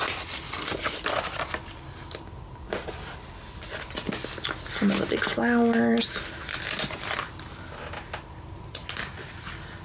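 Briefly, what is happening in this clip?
Paper sticker sheets being handled and stickers peeled from their backing: irregular crinkling and tearing rustles of paper.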